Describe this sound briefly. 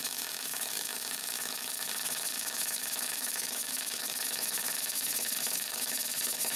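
Deca Decastar 150E MIG welder running a bead with shielding gas, turned down to low power.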